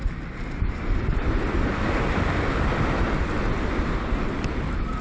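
Rushing wind on an onboard camera's microphone, with the running of a B&M wing coaster's train on its steel track at speed. It swells about half a second in and eases near the end, with one sharp click shortly before the end.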